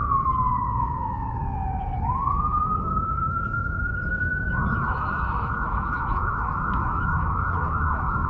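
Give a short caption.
Emergency vehicle siren cycling through slow wail sweeps, each rising quickly and falling slowly.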